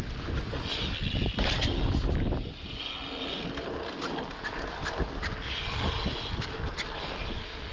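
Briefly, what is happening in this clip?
Wind buffeting the microphone: a heavy low rumble that swells and fades, with a few sharp knocks.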